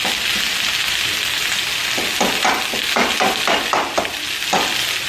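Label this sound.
frying pan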